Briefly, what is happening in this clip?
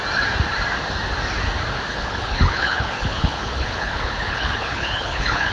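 Birds calling at dusk: short, arching calls come and go repeatedly over a steady outdoor hush.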